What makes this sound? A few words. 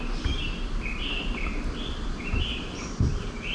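bird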